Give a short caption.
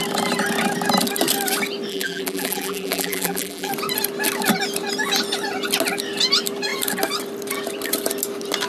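Small clicks, taps and scrapes of a plastic hair dryer housing being handled and pried apart by hand with a small screwdriver, over a faint steady hum.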